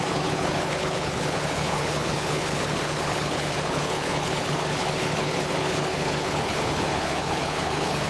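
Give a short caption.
Ice plant refrigeration machinery running steadily: a constant machine hum with several held tones over an even rushing noise, unchanging throughout.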